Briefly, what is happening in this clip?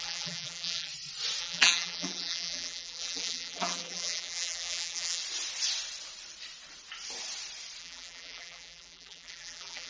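Food sizzling in a metal pan while a spoon stirs and scrapes against it with scattered clinks.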